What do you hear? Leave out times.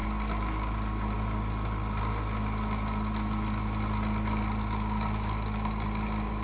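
CNC bed mill running a circular pocket in quarter-inch aluminum plate with a 3/8-inch roughing end mill.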